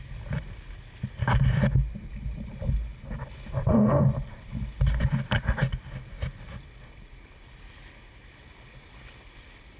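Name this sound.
raft paddling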